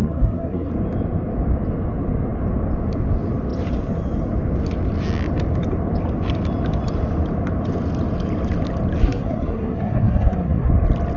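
Steady low rumble of water and wind around a kayak on a river, with scattered light clicks and short rustles from the spinning rod and reel being worked.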